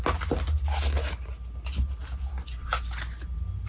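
Oversized tarot cards being handled and shuffled by hand: scattered soft snaps and short rustles of card stock at an irregular pace.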